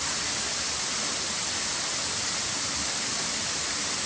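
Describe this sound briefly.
Steady rush of the Kuroyama Santaki waterfalls, the upper Odaki and lower Medaki falls.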